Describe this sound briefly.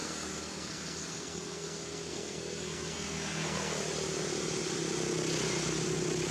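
Road traffic noise.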